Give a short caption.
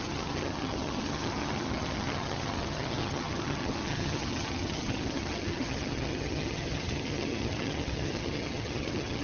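Fast-flowing mountain creek rushing steadily, with an uneven low rumble underneath.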